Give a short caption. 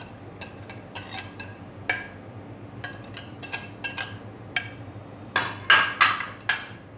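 A metal wire whisk knocking and scraping against a plate and a plastic bowl as chopped vegetables are scraped off the plate.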